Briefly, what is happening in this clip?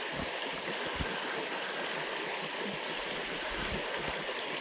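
Shallow creek water running, a steady, even rush.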